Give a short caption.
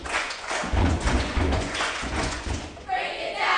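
A choir performing a body-percussion piece.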